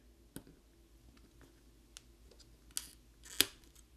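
Light clicks and ticks of a plastic opening pick prying at a small bracket inside a Google Pixel 5, a handful of separate clicks with the sharpest about three and a half seconds in.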